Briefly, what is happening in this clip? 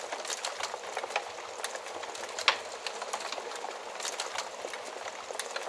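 Wood fire crackling on a fireplace grate: a steady soft hiss full of small crackles, with a handful of sharper, louder pops scattered through.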